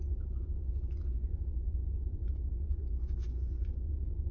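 A man chewing and biting into a steak, egg and cheese bagel sandwich, with faint scattered mouth clicks. A steady low hum runs underneath and is the loudest thing heard.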